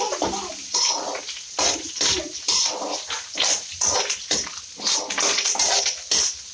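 Pork pieces sizzling in a hot aluminium wok while a metal ladle stirs them, scraping and clinking against the pan in irregular strokes.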